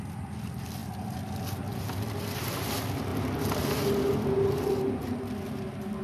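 Plastic bag crinkling and water splashing as live eels are tipped from a bag into a basin of water, loudest around the middle. A steady mechanical hum runs underneath.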